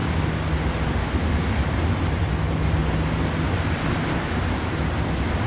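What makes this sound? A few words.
bird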